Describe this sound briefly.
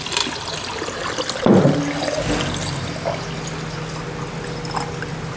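Apple cider vinegar poured from a plastic gallon jug into a glass jar of rusty sockets, a steady pour that fills the jar.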